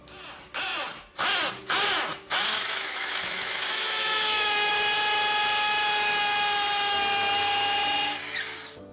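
Power drill boring into a plaster wall: a few short trigger bursts, then one steady run of about six seconds that stops near the end.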